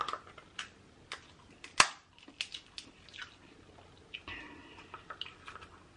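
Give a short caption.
Kitchen shears snipping and cracking through a king crab leg's shell.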